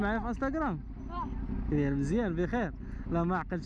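Voices talking close by, over the steady low rumble of an idling motorcycle engine.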